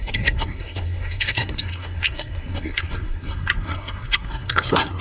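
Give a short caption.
Close-miked chewing and lip-smacking on roasted cow-head meat: a steady run of wet clicks and smacks.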